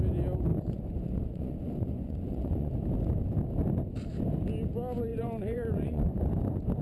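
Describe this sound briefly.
Strong wind buffeting the microphone: a loud, continuous low rumble.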